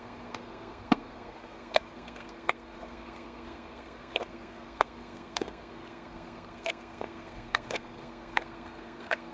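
Sharp, irregular clicks and taps of a utensil against an open tin can of pitted black olives as it works among them, over a steady low hum.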